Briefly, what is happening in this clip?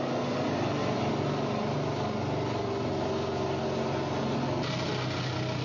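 Amplified calculators pushed into spinning electric fans, giving a loud, steady, grinding mechanical noise drone with many held tones.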